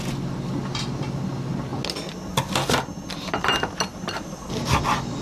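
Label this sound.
knife chopping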